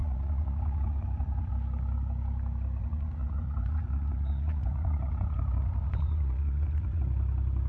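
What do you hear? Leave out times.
BMW M340i's turbocharged inline-six idling steadily through a straight-piped exhaust (catted downpipe, rear muffler and valve removed), a loud, even, deep drone from the quad tailpipes.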